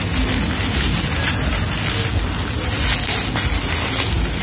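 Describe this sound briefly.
Small handling noises.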